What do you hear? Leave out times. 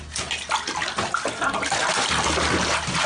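Bathwater splashing and sloshing in a filled bathtub, with many small splashes and knocks.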